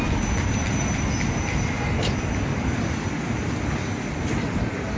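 Steady low rumble of a BYD electric city bus and street traffic, with a faint high whine that fades out about halfway through.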